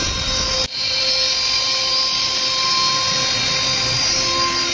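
CNC router spindle whining steadily while its bit carves a teakwood door panel, with a constant cutting rush under the whine. The sound briefly drops out just under a second in, then the same machining noise resumes.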